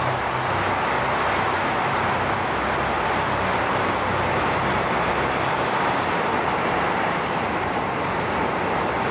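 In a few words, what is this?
diesel train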